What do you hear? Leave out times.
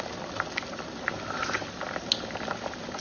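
A metal spoon stirring in a stainless steel pot of simmering mung bean soup.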